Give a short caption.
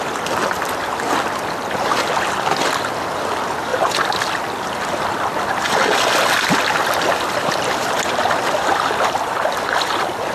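Small waves lapping against a rocky lakeshore, a faint steady wash with a few light clicks.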